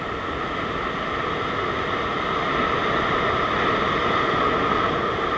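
Ocean surf breaking and washing over the rocks: a steady rush of water that swells a little louder about halfway through as a wave surges in.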